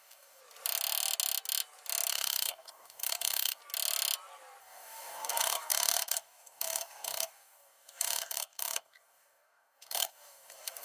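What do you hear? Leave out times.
Corded hammer drill boring out a steel ball-joint rivet, the sound sped up.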